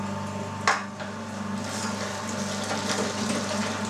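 Electric meat grinder running with a steady motor hum while chunks of raw beef and pork are pushed through its coarse plate. There is a sharp knock about a second in, and the sound grows rougher and a little louder from about two seconds in as the meat feeds through.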